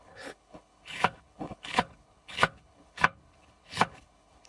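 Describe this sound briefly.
Kitchen knife chopping on a wooden cutting board.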